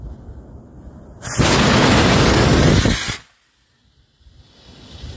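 Estes C6-5 model rocket motor firing: a loud, even rushing hiss starts suddenly about one and a half seconds in, holds for about two seconds, then cuts off sharply as the propellant burns out.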